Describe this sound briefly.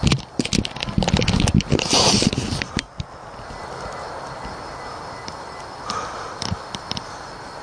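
Crickets chirping steadily in the background.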